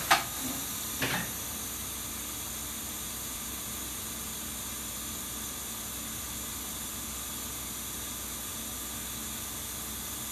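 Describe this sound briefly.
Steady hiss and hum from a powered-up Kitamura vertical machining centre with a Fanuc CNC, not cutting.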